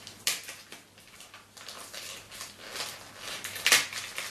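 Gift wrapping paper rustling and crinkling by hand as a present is unwrapped, in a few short bursts, the loudest near the end.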